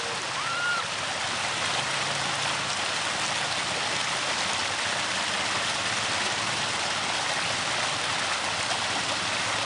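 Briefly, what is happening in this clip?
Creek rapids rushing steadily over rocks, with ATV engines running faintly underneath as the machines cross the water.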